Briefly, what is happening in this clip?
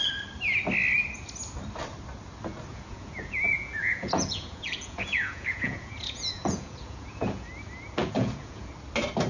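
Stiletto heels knocking on wooden decking in uneven, spaced-out steps.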